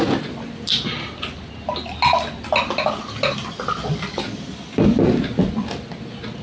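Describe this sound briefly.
Glass cola bottle and ceramic mug being handled on a table, with cola poured from the bottle into the mug.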